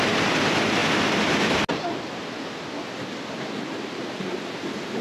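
Fast-flowing, flood-swollen river rushing, a loud steady roar of water. It cuts off abruptly about two seconds in, leaving a much quieter rushing hiss.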